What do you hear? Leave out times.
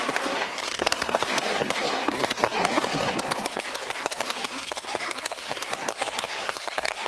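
Consumer firework cakes firing a continuous barrage: rapid launch shots and dense crackling from the bursts.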